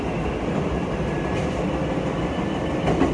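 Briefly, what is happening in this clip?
Meitetsu 6000-series electric train heard from inside the front cab while running along the line. It is a steady rumble of wheels and running gear with a faint whine that shifts in pitch with speed, and scattered clicks from the wheels on the rails.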